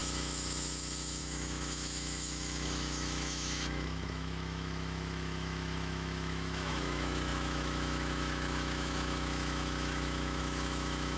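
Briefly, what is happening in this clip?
Gas-engine pressure washer running steadily, its spray hissing.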